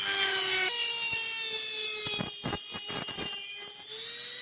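Mini rotary tool (die grinder) running at high speed with a thin abrasive cut-off wheel, cutting through a steel nail: a high whine, with a gritty grinding hiss and scattered ticks from about one to four seconds in while the wheel bites. The pitch climbs near the end as the cut frees.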